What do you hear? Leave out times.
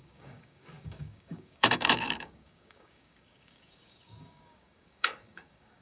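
Scattered short knocks and clicks, a dozen or so at uneven intervals.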